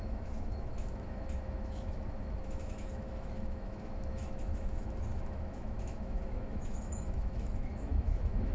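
Cabin sound of a 2019 Mercedes-Benz O530 eCitaro battery-electric city bus riding along: a low rumble with a steady whine held at one pitch, and light rattles now and then.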